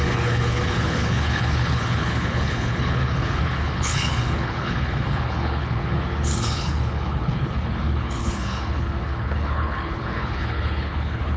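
Sounder commuter train, hauled by an EMD F59PHI diesel locomotive, moving away: a steady low rumble of the diesel and the bilevel coaches rolling on the rails. Three short high-pitched sounds come partway through.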